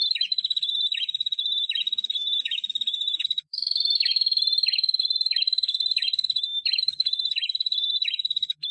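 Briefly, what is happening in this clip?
Prenjak (prinia) calling a long, high, thin trill, the 'ngetir' call.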